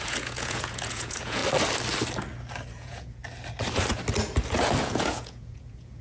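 Packaging crinkling and rustling as the next shaving soap is unwrapped and handled, louder about one and a half seconds in and again around four and a half seconds in. It stops about a second before the end.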